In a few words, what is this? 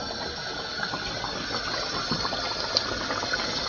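running water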